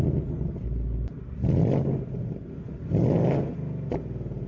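Car engine revved in short blips about every second and a half, dropping back to a low idle between them.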